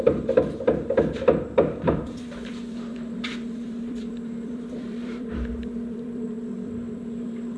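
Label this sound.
hammer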